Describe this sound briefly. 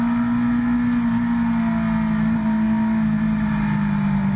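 Racing motorcycle engine running hard at high revs, recorded from a camera mounted on the bike, with wind rush.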